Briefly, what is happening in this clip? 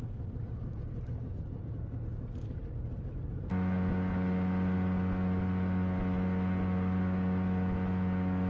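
Small boat's outboard motor running underway, with wind and water noise.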